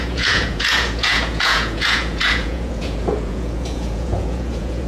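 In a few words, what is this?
spice grinder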